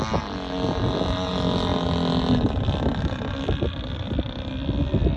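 Radio-controlled aerobatic model airplane's engine and propeller running overhead, the pitch dropping as it passes near the start, then steadier and gradually fainter. Wind rumbles on the microphone underneath.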